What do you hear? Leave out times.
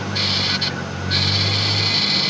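Single-engine propeller aircraft heard from inside the cabin during its landing on an unpaved dirt runway: a steady engine and propeller drone with a low hum that swells and fades.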